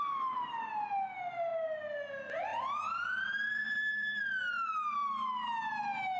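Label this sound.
siren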